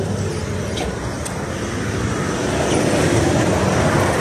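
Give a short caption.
KTM-5M3 (71-605) tram pulling in and stopping at a stop, its wheels rumbling and clanking on the rails over street traffic, with a few sharp knocks.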